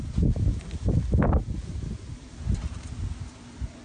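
Rustling and several dull thumps from a hand-held phone microphone being moved about, the loudest about one and a half seconds in, then fading to a faint rustle.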